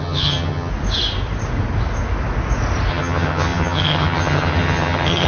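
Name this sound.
bird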